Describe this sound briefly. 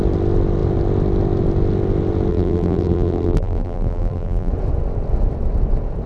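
Motorcycle riding at a steady cruise.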